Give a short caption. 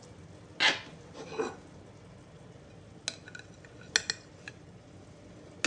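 Slotted metal spatula scraping and knocking against a baking dish while cutting and lifting out a square of baked karantika.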